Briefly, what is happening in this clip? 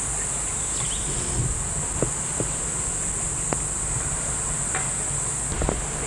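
Insects shrilling in the trees.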